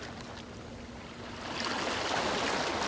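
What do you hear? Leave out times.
Hands scooping and pressing a crumbly mixture of toasted semolina and date paste in a bowl and packing it into a wooden mould.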